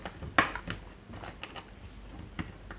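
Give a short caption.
A few faint, scattered plastic clicks and taps as a laptop keyboard is handled and pressed onto a ThinkPad laptop's chassis.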